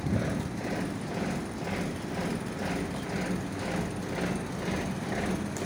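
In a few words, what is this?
passing car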